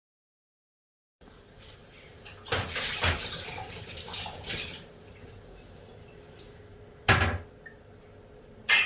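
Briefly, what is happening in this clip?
Intermittent clattering, knocks and scrapes of objects being handled, over a low steady hum.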